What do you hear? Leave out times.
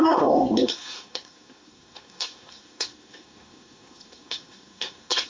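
Husky barking at an unfamiliar ball toy.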